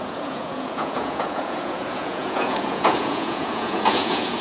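Volk's Electric Railway carriage running along its narrow-gauge track as it pulls away and passes close, a steady rumble of wheels on rail. From about three seconds in, a few sharp clacks come as the wheels cross rail joints.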